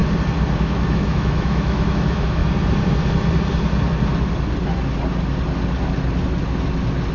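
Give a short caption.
Zoomlion hydraulic excavator's diesel engine running steadily under load as it digs and loads dirt, with scattered short knocks and clanks from the bucket and dirt.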